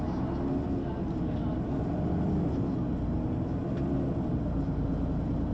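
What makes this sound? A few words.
bus engine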